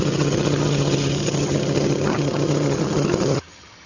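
Small motorcycle and scooter engines running steadily while riding along a road, mixed with rushing wind and road noise; the sound cuts off suddenly about three and a half seconds in, leaving only faint background.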